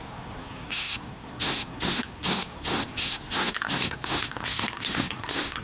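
Aerosol can of metal primer spraying in short hisses: one about half a second in, then a quick run of about a dozen more, two or three a second.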